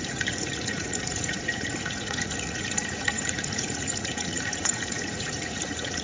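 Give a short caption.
Aquarium filter and air bubbler running: a steady bubbling and trickling of water with many small pops.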